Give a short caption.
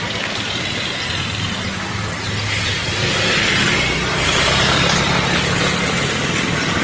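Motorcycles and other road traffic passing through a street junction.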